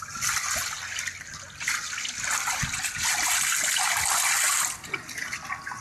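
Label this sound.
water splashing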